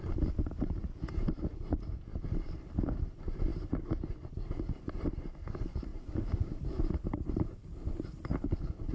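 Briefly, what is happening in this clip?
Wind buffeting the microphone of a GoPro action camera carried by a walking hiker, a steady rumble. Irregular footsteps and knocks on a dirt trail sound through it.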